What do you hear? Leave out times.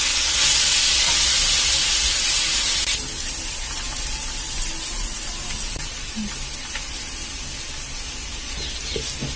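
Sliced onions and jackfruit pieces frying in oil in a metal kadhai, sizzling steadily as a metal spatula stirs and scrapes them.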